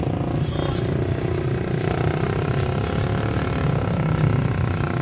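A river boat's engine running steadily, a low rough drone.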